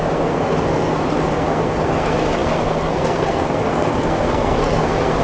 Trail, BC, Canada - Columbia River across from the Teck smelter
18 March 2014